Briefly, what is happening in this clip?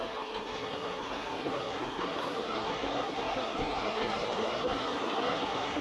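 Water rushing along a narrow stone-lined channel, a steady splashing that grows slowly louder.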